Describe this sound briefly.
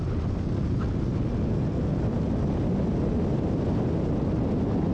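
Heavy wind rush buffeting the microphone, with road and tyre noise, from an electric motorcycle accelerating hard on the open road to well over 150 km/h. It is a steady, deep roar with no engine note.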